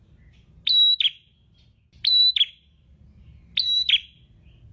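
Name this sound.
songbird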